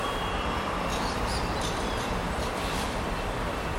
Graças, Recife - PE, República Federativa do Brasil - varanda de casa